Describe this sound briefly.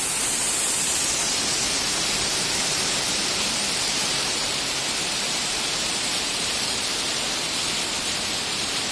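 Steady rain pouring down in a thunderstorm, an even hiss with no breaks.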